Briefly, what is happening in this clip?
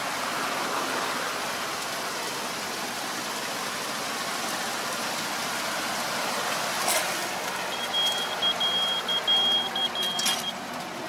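Tractor engine running as its rear-mounted drive harrow churns through a flooded rice paddy, puddling the mud and water: a steady wash of engine and water noise.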